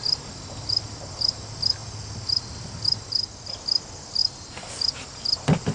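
Crickets chirping outdoors, short high chirps repeating about twice a second, with a couple of low knocks near the end.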